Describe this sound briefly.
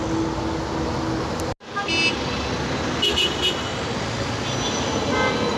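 Street traffic noise with short horn toots as a yellow Alexandria Ramleh-line tram pulls out of the stop.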